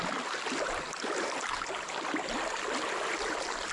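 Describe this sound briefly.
Fast river current rushing and gurgling close at hand, a steady wash of moving water.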